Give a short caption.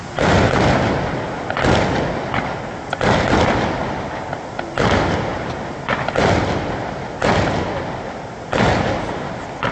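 Aerial firework shells bursting in a display.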